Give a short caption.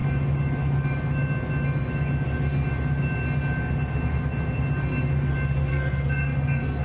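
Metra bilevel commuter train standing at the platform, giving a loud, steady mechanical hum with thin, high, steady whining tones above it.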